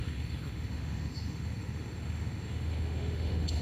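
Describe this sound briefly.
Small birds chirping in runs of short repeated notes, with a couple of quick downward-sweeping calls, over a steady low rumble.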